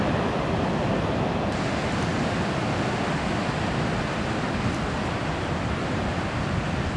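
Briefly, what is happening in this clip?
Large ocean waves breaking, a steady rushing surf noise that carries on without a break.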